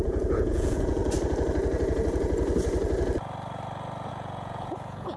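Motorcycle engine idling with an even, fast pulsing beat. About three and a half seconds in, the sound cuts abruptly to a quieter, steadier engine hum.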